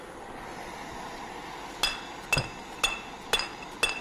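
Hot toothed propeller drive belt pulley being knocked to jar loose a bearing, which the repairer suspects is held by corrosion: a single sharp metallic strike, then about two seconds in a run of five ringing knocks about half a second apart.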